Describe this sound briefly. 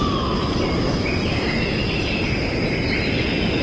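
Outdoor ambience: birds chirping and calling over a steady background rush, with a steady high-pitched whine and a few short harsh sounds.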